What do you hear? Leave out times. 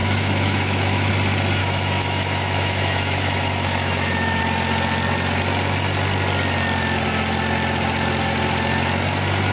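New Holland 3600-2 tractor's three-cylinder diesel engine running steadily while working a rotavator in a tilled field.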